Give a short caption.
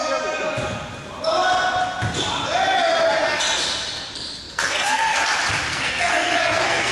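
Voices calling and shouting across a large, echoing sports hall during a basketball game, with a basketball being dribbled on the court.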